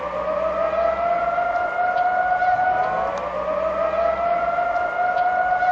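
Outdoor civil-defence warning siren wailing: the tone rises in pitch and then holds steady, sounding the tsunami alarm over the harbour. A second rising wail joins about one and a half seconds in.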